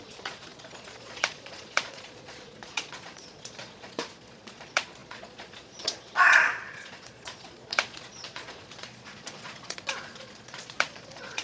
Soundscapes > Nature
Carrion Crow with Wood Pigeon in Rain
Carrion crow calling, accompanied by a wood pigeon at the start. This was recorded during the first significant rainfall in the area for some time. The time is about 06:15 in the morning. Recorded with a Zoom F3 and Earsight standard microphones. The mics were taped to the underside of two branches of a tree in a suburban garden.